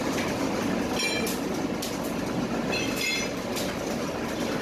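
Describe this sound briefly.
Rubber extruder's gear drive running steadily while silicone rubber is fed through it.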